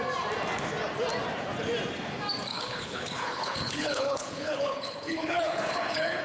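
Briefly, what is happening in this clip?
Echoing gymnasium sound of a youth basketball game: spectators and players talking and calling out, with a basketball bouncing on the hardwood.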